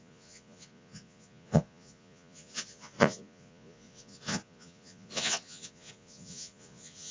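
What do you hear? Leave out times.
Paper-crafting handling sounds: paper sliding and rustling, with scattered sharp clicks.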